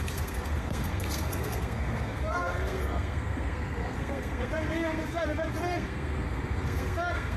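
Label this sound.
ball kicks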